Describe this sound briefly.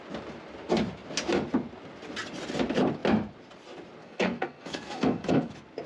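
Thin wood-veneer panels being handled and slid into a bathroom cabinet's frame: irregular scraping and rubbing of wood against the frame, with a few sharp knocks.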